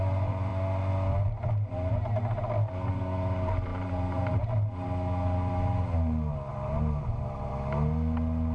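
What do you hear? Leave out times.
Tohatsu M50D2S two-stroke outboard with a water-jet drive running under load, its revs dipping and rising again several times, over the rush of water along the hull.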